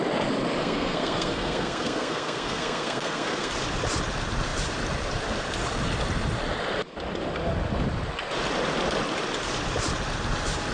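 Shallow mountain stream running over rocks, with wind buffeting the microphone and occasional sharp clicks; the sound drops out briefly about seven seconds in.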